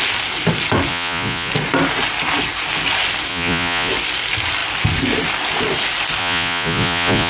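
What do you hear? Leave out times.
Chopped onions and tomato paste sizzling in olive oil in a frying pan, with a steady hiss.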